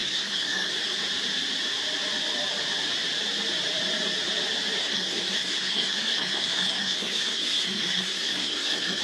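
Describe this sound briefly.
Insect chorus in a steady, high-pitched drone that holds unbroken and even throughout.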